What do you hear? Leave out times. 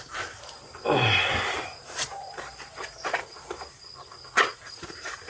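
Hard plastic parts and packaging being handled.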